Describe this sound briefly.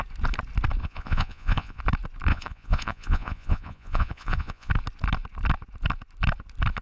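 Running footfalls of a chocolate Labrador retriever, picked up through a camera strapped to its body.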